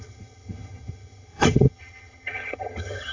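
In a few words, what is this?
impact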